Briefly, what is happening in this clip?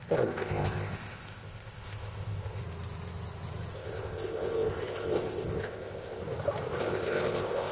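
Demolition machinery tearing out a building's wooden wall.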